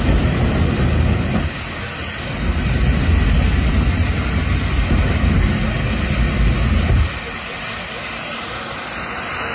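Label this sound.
race car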